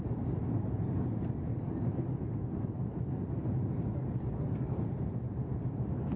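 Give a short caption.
Steady low cabin noise of a Lufthansa Airbus airliner on approach with its flaps extended, engine and airflow noise heard from inside the passenger cabin.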